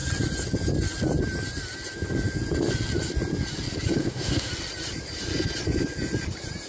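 Small home-built wheeled robot vehicle driving over rough concrete: a faint steady high whine under irregular low rumbling.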